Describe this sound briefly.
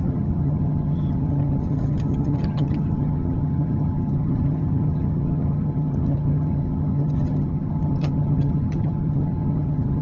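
Jet airliner's wing-mounted turbofan engines at takeoff thrust, heard from inside the cabin as the aircraft lifts off and climbs. The noise is a loud, steady rumble with a couple of steady whining tones over it.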